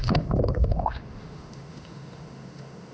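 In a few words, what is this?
kayak paddle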